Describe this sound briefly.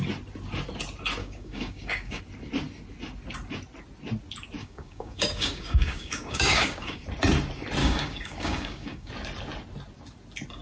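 A person eating Cap'n Crunch's Crunch Berries cereal in milk: crunchy chewing mixed with a metal spoon scraping and clicking in a glass bowl, in many short irregular sounds.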